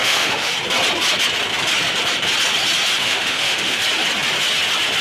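A 50,000-shot firecracker string (a 'wala') going off, its thousands of small bangs merging into one dense, continuous crackle.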